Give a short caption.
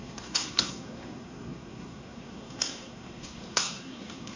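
Plastic Pyraminx puzzle being twisted by hand.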